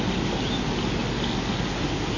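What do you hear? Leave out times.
Wild birds calling: many scattered short chirps and whistles, some overlapping, over a steady low background noise.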